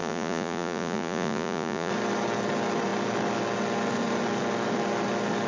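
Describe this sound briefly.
A Drifter ultralight aircraft's engine runs steadily in flight at an even pitch.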